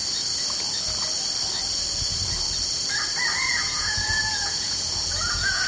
Tauary, Amazonas - Dawn in a small village, in the Amazonian Rainforest
Close to river in the small village of Tauary, the night is finishing and the day is starting... some rooster singing far away, crickets and light water movements (done by fishes).
Microphones ORTF Setup 2x Schoeps CCM4
Recorder Sound Devices 633
Sound Ref: BR-170915T19
GPS: -3.635208936293779, -64.9607665995801
15 September 2017, ~07:00